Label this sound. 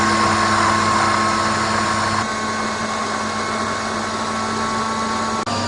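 vacuum cleaner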